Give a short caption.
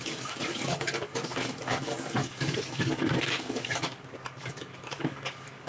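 Kitchen tap running in spells into a stainless steel sink as dishes are rinsed by hand, with several sharp clatters and clinks of dishes and cookware being handled and set in the drying rack.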